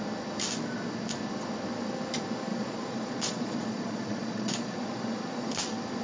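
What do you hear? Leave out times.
Irregular sharp metal clicks and taps from hands working at a wire-feed welding gun whose cheap contact tip is clogged with weld metal.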